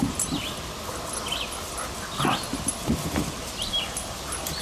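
A dog playing with a ball gives a couple of short yips, the loudest about halfway through, over faint high chirps in the background.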